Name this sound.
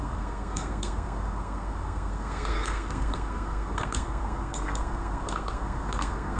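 computer mouse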